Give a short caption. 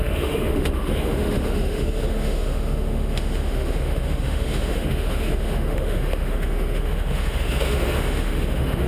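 Steady low rumble of a sportfishing boat under way, with wind on the microphone and water rushing and splashing against the hull where a billfish is held alongside.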